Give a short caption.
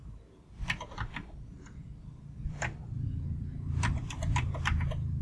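Computer keyboard keystrokes.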